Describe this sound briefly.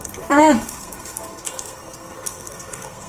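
A person slurping Korean spicy instant noodles from chopsticks.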